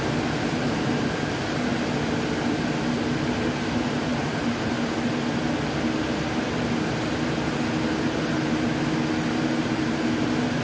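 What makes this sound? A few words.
spinning frame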